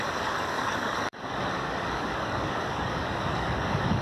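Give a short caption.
Mountain stream cascading over rocks and stone steps: a steady rush of running water.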